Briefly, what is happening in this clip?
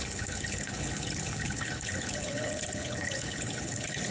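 Aquarium air bubbler running steadily: a continuous fizz of rising bubbles and trickling water.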